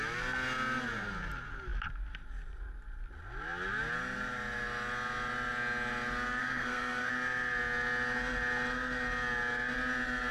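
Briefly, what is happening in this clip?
Snowmobile engine revving hard through deep powder. It climbs and drops.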